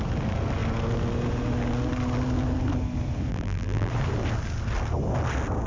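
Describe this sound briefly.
Dirt bike engine running under load on a trail.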